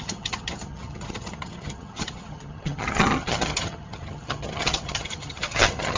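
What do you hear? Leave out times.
A speargun box being opened and its packaging and parts handled: irregular clicks, crackles and light knocks.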